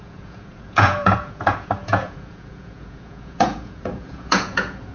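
Cooking utensils clattering: a metal ladle and a wooden spoon knocking against a cooking pot and tray as boiled chicken pieces are lifted out. A quick run of about five knocks comes about a second in, and three more follow spaced out later.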